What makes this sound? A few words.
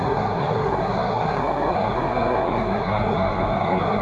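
sawmill engine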